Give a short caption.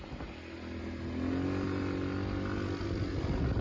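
Italika ATV engine accelerating under throttle.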